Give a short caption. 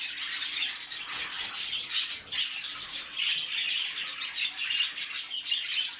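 A flock of budgerigars chattering together: many chirps and warbles overlapping without a break.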